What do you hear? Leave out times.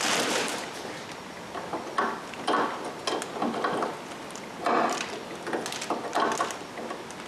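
Handling noises from hands and tools working on a metal lock bracket and its hydraulic lines: scattered sharp clicks and knocks.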